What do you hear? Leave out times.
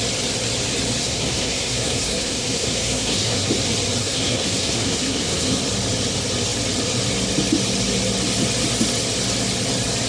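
Barbecue-sauced chicken thighs sizzling steadily on a Hamilton Beach electric indoor grill.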